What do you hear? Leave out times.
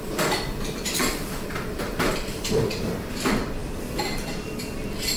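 Chopsticks and a soup spoon knocking and clinking against a ceramic ramen bowl as noodles are stirred and lifted.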